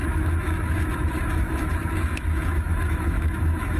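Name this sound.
wind noise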